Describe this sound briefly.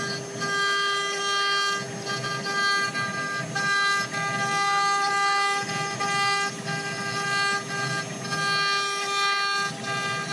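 CNC router spindle running with a steady high whine while its engraving bit cuts a relief into a board, with uneven cutting noise beneath the whine.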